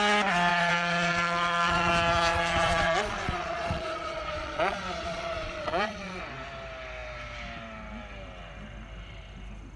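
Small Honda two-stroke road-racing motorcycle engine screaming at high revs, then blipping sharply about three times as it downshifts and slows, its note falling and fading away.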